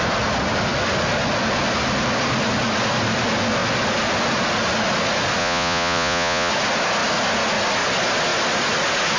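Steam locomotive approaching through the tunnel, heard as a loud, steady roaring hiss with no separate exhaust beats; a low hum underneath fades over the first few seconds.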